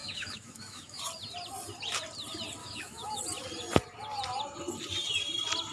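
A flock of young white chickens peeping and clucking, many short falling calls overlapping one another, with a single sharp click about three and a half seconds in.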